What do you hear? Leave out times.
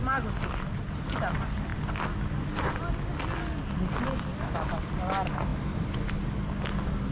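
Footsteps of a person walking on a gravel path over a steady low hum, with people talking in the background.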